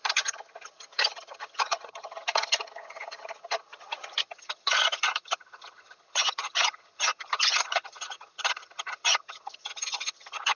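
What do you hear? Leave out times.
Random orbital sander running on MDF with a steady whine.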